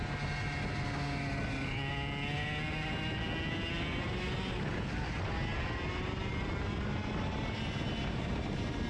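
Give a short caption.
KA100 racing kart's 100cc two-stroke engine at race pace. Its pitch climbs and drops over and over as it accelerates and lifts off around the track.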